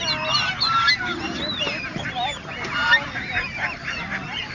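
A crowd of penned poultry calling over one another: many short, overlapping calls with no pause between them.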